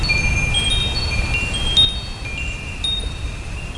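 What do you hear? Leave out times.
Chimes tinkling: many short, high ringing notes, struck at random and overlapping as they fade.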